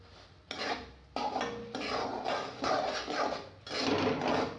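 A metal spatula scraping and stirring coarsely ground moong dal in ghee in a metal kadhai, roasting it: a quick run of rasping strokes, about two a second, beginning under a second in.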